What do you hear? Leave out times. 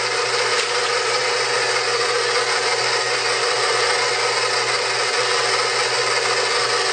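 KitchenAid stand mixer running steadily, its flat beater turning through batter in a stainless steel bowl.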